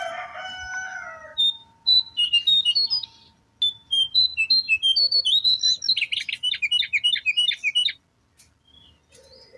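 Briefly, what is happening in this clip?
Lesser shortwing (cingcoang coklat) singing: phrases of rapid high-pitched chirps and trills broken by short pauses.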